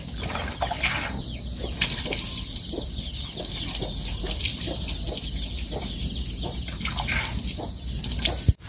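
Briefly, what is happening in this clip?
Chickens clucking, with scattered light knocks and clicks.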